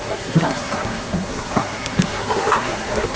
Molėtai, Lithuania, lake Bebrusai, boats
boats swaying at the shore of the lake...